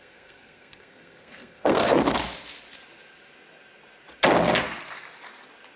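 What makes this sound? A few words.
gunshot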